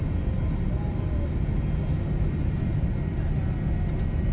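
Steady low roar inside an airliner's cabin during the descent toward landing: engine and airflow noise at an even level.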